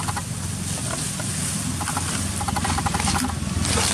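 Light rustling and patter of a macaque walking through dry leaf litter and grass, growing busier near the end. Two short high trills sound, one near the start and one about two and a half seconds in.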